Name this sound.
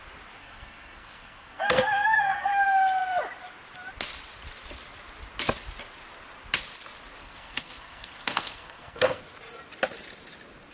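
breaking branches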